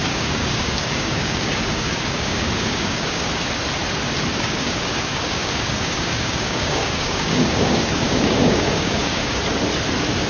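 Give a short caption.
Thunderstorm: steady rain hissing throughout.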